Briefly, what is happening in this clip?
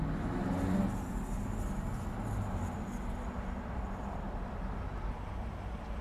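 Busy intersection traffic running steadily.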